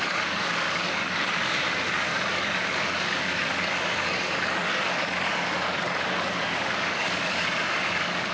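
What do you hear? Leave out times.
Airbus Super Puma-type twin-turbine helicopter running on the ground with its rotors turning, a loud, steady engine and rotor noise that holds level throughout.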